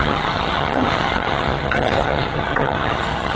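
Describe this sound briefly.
Metal ladle stirring and turning pieces of fish in a frying pan, with a steady faint sizzle and a handful of sharp clinks as the ladle knocks against the pan.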